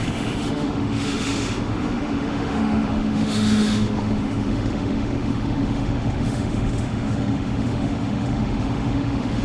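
Steady low hum of idling vehicle engines, with a few brief scuffing noises.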